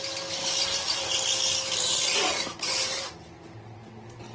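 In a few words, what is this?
power drill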